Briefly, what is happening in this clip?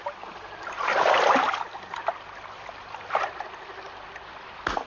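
Trickling and splashing water, with three louder splashing surges.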